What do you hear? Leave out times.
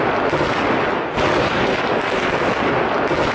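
Dense, continuous crackling noise like heavy gunfire and blasts.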